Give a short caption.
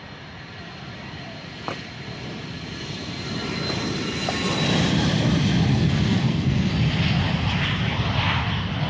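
Hawker 800-series business jet taking off and climbing away.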